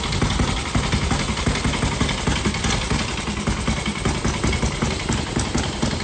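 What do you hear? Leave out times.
1926 Norton Big 4 motorcycle's single-cylinder side-valve engine running, a rapid even exhaust beat with each firing stroke distinct.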